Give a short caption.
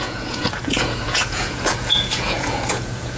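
A person chewing a mouthful of stuffed chicken breast, with soft wet mouth clicks and smacks scattered irregularly through the chewing.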